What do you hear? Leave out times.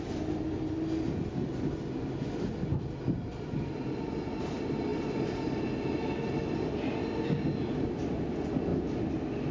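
Stockholm Metro C14 subway car heard from inside as the train pulls out of the station and runs into the tunnel.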